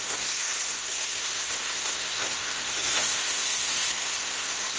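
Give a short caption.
Chicken breasts sizzling in frying pans: a steady hiss that slowly grows quieter, with a few light clicks of a spatula against a pan as the pieces are turned.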